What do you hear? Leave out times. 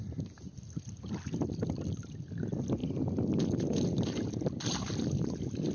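Wind buffeting the microphone as a steady, uneven low rumble.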